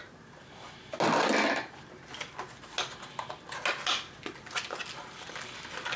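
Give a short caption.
Cardboard packaging handled and opened: a string of light taps, clicks and rustles.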